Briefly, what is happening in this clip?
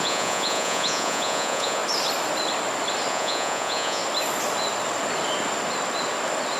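Outdoor ambience: a steady wash of background noise under a constant high insect whine, with many short bird chirps scattered through.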